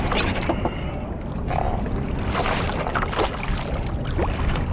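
Water splashing and sloshing as a swordfish thrashes at the surface alongside the boat's hull, with the loudest splashes in the middle.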